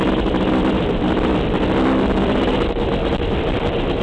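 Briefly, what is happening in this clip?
Honda CR500 two-stroke dirt bike engine running hard at speed, its pitch rising and falling over and over as the throttle is worked and gears change.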